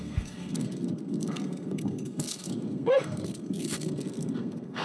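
Climbing gear (carabiners and harness hardware) clinking and shoes scuffing on granite slab as a climber tops out, over a steady low wind rumble. A short pitched cry rises and falls about three seconds in and is the loudest sound.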